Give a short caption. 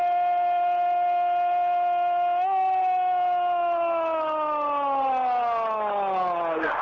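A football radio commentator's long drawn-out "¡Gol!" cry.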